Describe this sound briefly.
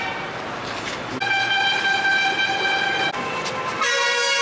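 Vehicle horns sounding in long held blasts.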